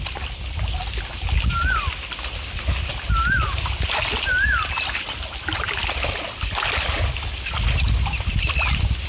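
Wind buffeting the microphone over small waves lapping on a rocky shore. A bird gives a short whistled call that rises then drops, four times in the first five seconds.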